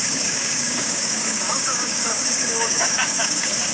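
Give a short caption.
Toyota Land Cruiser 70's engine running steadily at low revs while the truck sits stuck in the rut.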